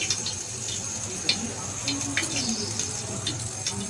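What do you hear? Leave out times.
Hands squishing and rubbing raw chicken pieces with lemon juice and spice powders in a glass bowl: soft wet squelching with scattered sharp little clicks, over a faint low steady hum.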